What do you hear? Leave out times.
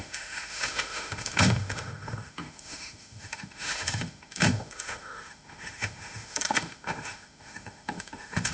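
Lego plastic pieces clicking and rattling as hands pry the roof plates and clear panels of a brick model apart: scattered small clicks.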